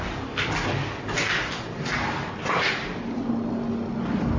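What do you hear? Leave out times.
Irregular knocks and scuffs, like footsteps and small bumps, on a bare, debris-strewn floor in an emptied house.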